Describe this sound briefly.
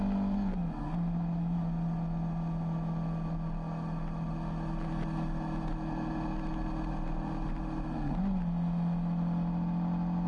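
Sport motorcycle's engine running at highway cruising speed with a steady note.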